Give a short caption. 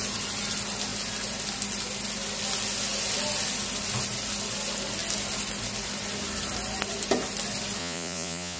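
Spring rolls frying in shallow oil in a nonstick pan.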